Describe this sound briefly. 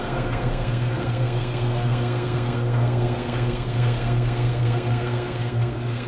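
Garage door opener motor running steadily as it raises the sectional door: a steady low hum with a grinding of the gears.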